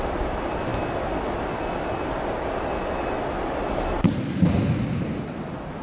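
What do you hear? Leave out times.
Aikido partner thrown and landing in breakfalls on a gym mat.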